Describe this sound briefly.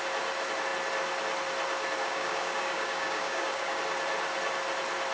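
Bridgeport ROMI EZ-Path I CNC lathe running under program, spindle turning at 265 rpm as the carriage travels along the bed: a steady mechanical hum with a steady whine over it.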